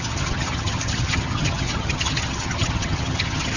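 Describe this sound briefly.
Small fountain: a jet of water spouting from a frog-and-turtle statue, splashing and trickling steadily back down over the statue into a shallow pool. A low steady rumble runs underneath.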